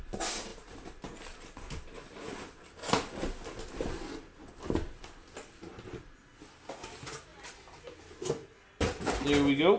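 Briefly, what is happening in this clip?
A cardboard shipping case being handled open and shrink-wrapped card boxes slid out and stacked: cardboard scraping and rustling, plastic wrap crinkling, and a few light knocks of boxes being set down.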